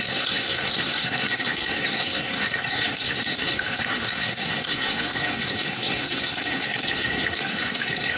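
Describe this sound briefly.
Aquarium water trickling and bubbling steadily, with a constant fine crackle of small bubbles.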